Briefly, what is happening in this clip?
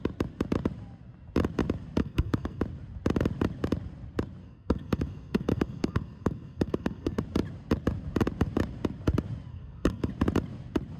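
Fireworks finale barrage.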